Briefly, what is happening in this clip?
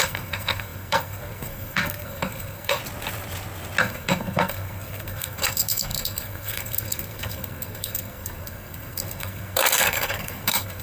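Stacks of paper sheets handled and tapped on a paper cutter's mat: irregular sharp taps and clicks.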